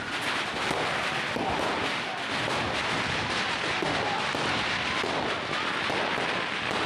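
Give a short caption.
A string of firecrackers going off in a rapid, unbroken crackle, with voices shouting under it.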